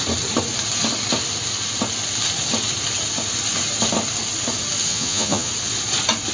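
Chopped onion, capsicum and carrot sizzling in oil in a metal kadai. A wooden spatula stirs them, with irregular light scrapes and taps against the pan.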